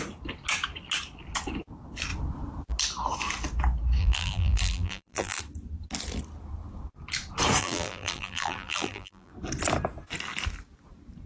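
Close-miked sounds of seafood being handled and eaten: a run of irregular crunches, clicks and chewing, one longer, louder crunch about two-thirds of the way in.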